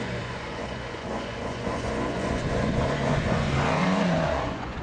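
Fiat 500 small car engine as the car moves off at low speed. The engine note rises briefly as it accelerates about three and a half seconds in, then settles.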